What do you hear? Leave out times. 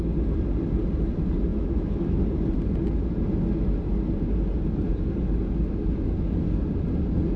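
Steady low rumble inside the cabin of a Boeing 737-800 rolling down the runway just after touchdown, with the ground spoilers up: engine and landing-gear noise that holds level, with no rise or fall.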